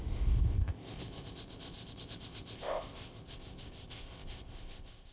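A scrub brush scrubbed back and forth over a rusty cast iron part wet from a vinegar soak, in quick scratchy strokes of about eight a second; the brushing is taking off rust the vinegar has loosened. It starts after about a second of handling and stops abruptly near the end.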